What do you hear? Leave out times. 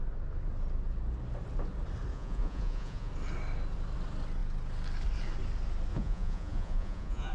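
Heavy rain pelting down on a vehicle's roof and windscreen, heard from inside the cab over the low, steady rumble of the vehicle's running engine.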